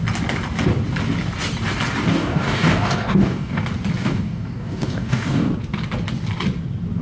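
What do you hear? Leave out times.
Handling noises from unboxing a model truck: rustling of plastic packaging with a few short knocks.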